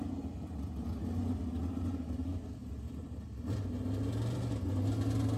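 A dirt-track modified race car's V8 engine idling, its note stepping up a little just before three and a half seconds in and holding there.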